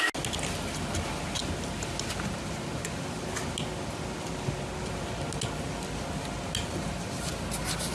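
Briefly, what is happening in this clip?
A motor-driven wire wheel spins steadily while an electric motor armature is held against it.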